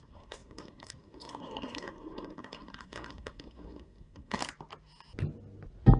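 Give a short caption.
Knocks and thumps from things being handled in a kitchen.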